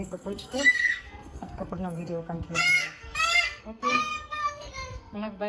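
A toddler's high-pitched playful vocalising: a short call about half a second in, a couple of sharp rising squeals about two and a half seconds in, then a longer drawn-out call.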